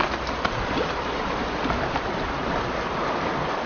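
Shallow river water rushing over rocks and gravel, a steady even rush.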